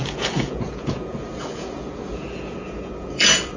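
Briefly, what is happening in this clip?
Mouthfuls of raw tapioca starch being chewed and crunched.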